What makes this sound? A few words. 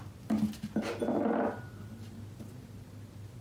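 cat paws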